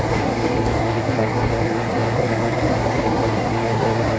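Bizon Z040 combine harvester running steadily while cutting grain, heard from its open operator's platform with no cab: a constant engine drone with a low hum, mixed with the even noise of the working header and threshing gear.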